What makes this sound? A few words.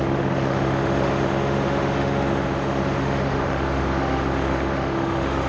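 paramotor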